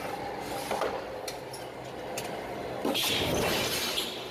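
Cincinnati mechanical squaring shear making a cut through steel sheet: a sharp knock about a second in, then about three seconds in a loud clank with a short low rumble as the blade comes down and shears the sheet.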